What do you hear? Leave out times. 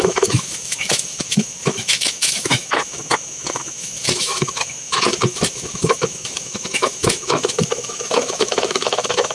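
Scattered light clicks, taps and scrapes of hand work with a screwdriver and screws on a wooden speaker cabinet, coming at an irregular pace.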